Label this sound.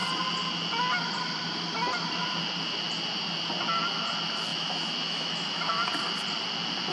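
goose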